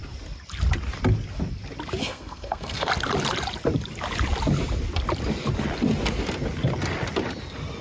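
Hooked northern pike thrashing at the water's surface beside a boat: irregular splashes and slaps of water, loudest about three seconds in.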